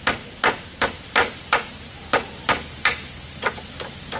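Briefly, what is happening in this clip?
Hammer driving nails into wood.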